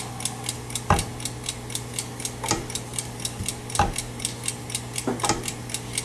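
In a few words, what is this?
time lock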